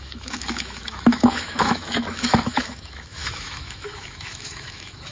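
Splashing in shallow muddy pond water: a quick run of splashes and slaps about a second in, lasting about a second and a half, then only faint sloshing.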